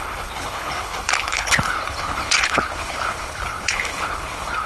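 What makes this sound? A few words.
birds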